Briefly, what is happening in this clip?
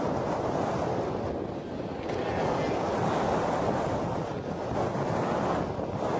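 Strong wind buffeting the microphone, a loud steady rushing, with road-racing motorcycles faintly underneath as they go through a turn.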